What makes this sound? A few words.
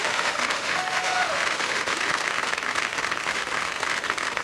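applause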